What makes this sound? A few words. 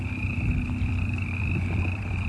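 vehicle engine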